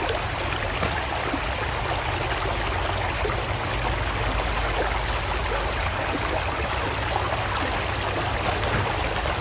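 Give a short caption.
Shallow creek water running steadily over a pebble riffle, a continuous rush.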